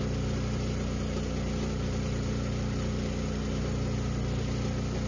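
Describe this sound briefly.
Gasoline DC generator set's engine running steadily under load while charging a 60 V lithium battery bank, with an even, unchanging pitch.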